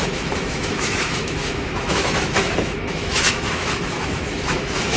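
Rustling and swishing of a nylon gear bag as an Osprey Poco child-carrier backpack is pulled out of it: several short fabric swishes over a low steady background.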